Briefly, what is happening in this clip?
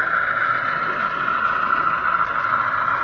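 Model railway locomotive running along the layout: a steady whirring hum that dips slightly in pitch.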